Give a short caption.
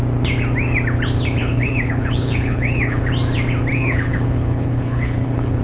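A bird calling.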